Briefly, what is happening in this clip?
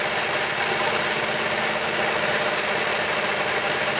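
Zoje 20U53 industrial zigzag sewing machine stitching a saree pico edge at high speed, its whine rising as it gets up to speed.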